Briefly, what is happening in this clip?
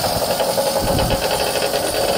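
Steady hiss and low machinery hum on a ship's open deck, with soft low thuds of wind buffeting the microphone throughout.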